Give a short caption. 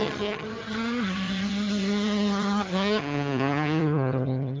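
Motor noise from a high-speed chase: an FPV racing quad's electric motors and a motocross bike's engine, the pitch rising and falling over and over with the throttle, with a few brief dips.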